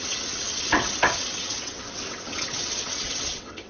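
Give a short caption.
Kitchen tap running steadily into a stainless steel sink while ears of corn are scrubbed under it.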